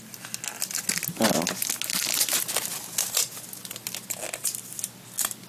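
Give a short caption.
Paper packaging crinkling and tearing as hands work a coin out of its wrapping, with scattered sharp clicks and taps.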